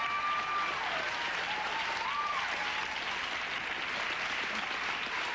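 A studio audience applauding steadily, with a high voice crying out in long held notes over the clapping during the first couple of seconds.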